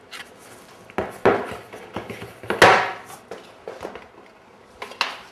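Wooden stiles for a wainscot frame knocking and clattering against each other as they are picked up and handled, a few sharp wooden knocks with the loudest about halfway through.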